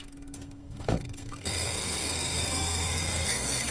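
A short splash about a second in as a live pilchard bait is thrown into the sea. Then, abruptly, a steady mechanical whir with a thin high whine takes over, over rushing water alongside the boat.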